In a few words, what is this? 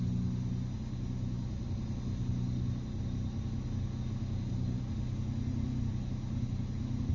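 car engine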